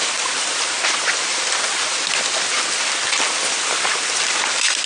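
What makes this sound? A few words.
camp chair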